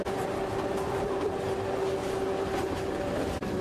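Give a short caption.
Train Jaune metre-gauge electric train heard from an open car, running with a steady whine over the rumble of the wheels on the rails.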